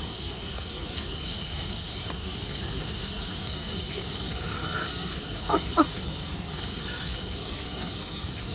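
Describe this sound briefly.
Steady high-pitched insect chorus, like crickets, with a low background rumble and faint scattered clicks from flying fox tongues lapping at mango.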